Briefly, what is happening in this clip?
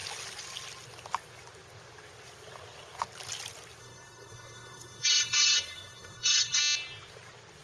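Boat horn sounding as the boat comes in: two quick double toots.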